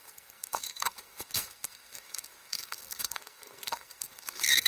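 Light clicks and taps as the stainless steel caseback of a Casio CA-53W calculator watch is handled and fitted back onto the case. From about four and a half seconds in comes a quick run of sharp clicks that each ring briefly.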